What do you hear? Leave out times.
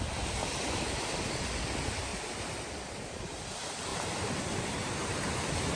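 Small sea waves breaking and washing over a boulder shoreline, a steady surf wash, with wind on the microphone.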